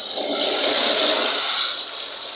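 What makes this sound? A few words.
water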